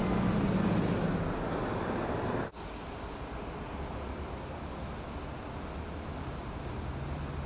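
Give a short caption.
Steady city street traffic noise.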